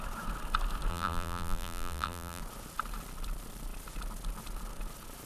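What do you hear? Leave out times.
Mountain bike riding downhill on a rough dirt and gravel track: tyres rumbling over loose stones and the bike rattling, with scattered sharp clicks as stones are struck. A steady higher-pitched whine runs through much of it, alongside a low rumble.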